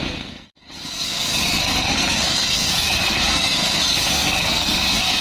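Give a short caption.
Diesel-engine-driven circular saw running and ripping a coconut-palm trunk lengthwise, with a steady high saw whine over the engine.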